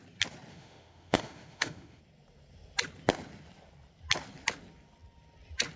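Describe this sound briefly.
Aerial fireworks going off in a steady string of sharp bangs.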